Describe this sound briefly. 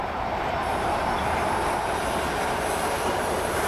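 CSX freight train's GE diesel locomotives approaching and passing close by.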